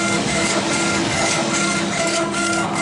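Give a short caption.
Laser engraving machine raster-engraving a stone slab: the head's drive motors whine steadily at several pitches while the head shuttles back and forth.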